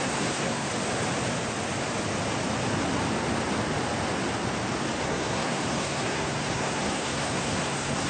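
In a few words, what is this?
fountain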